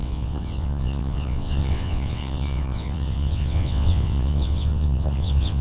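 Small birds chirping, a dense run of short high chirps that thickens in the second half, over a low steady rumble.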